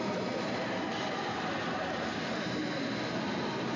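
Many voices mixed together, echoing in a large domed stadium over a steady background roar.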